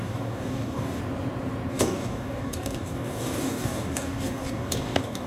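Box cutter slicing through a sheet of foam laid on cardboard, with a few sharp clicks from the blade and board, the loudest about one and a half seconds in, over a steady background hum.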